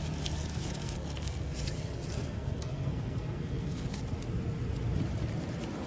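Steady low rumble of road traffic, with scattered light clicks and crackles over it.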